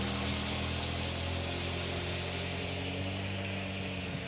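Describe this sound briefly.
Steady low drone of an engine running, several held tones with a little drift in pitch.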